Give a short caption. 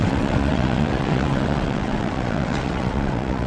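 Wind rumbling on the microphone over the steady wash of surf.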